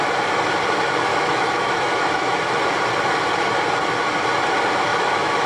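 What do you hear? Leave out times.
Hand-held gas torch burning with a steady hiss, its flame played on a snowblower's drive pulley hub to heat a seized set screw loose.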